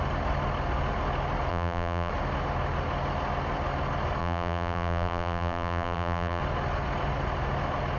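Van engine running steadily at one constant pitch, with no revving.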